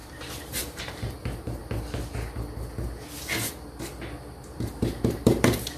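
Hands handling small wooden craft pieces and a wipe on a tabletop: a brief rustle, then scattered light knocks and taps, with the loudest few about five seconds in.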